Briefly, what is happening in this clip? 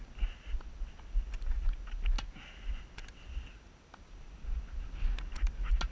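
Low rumble of movement and wind on a head-mounted action camera's microphone, with scattered sharp knocks.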